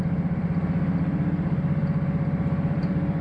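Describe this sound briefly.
Diesel train's engine working steadily under load on a long climb, heard from inside the carriage.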